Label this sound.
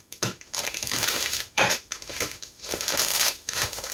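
wrapping paper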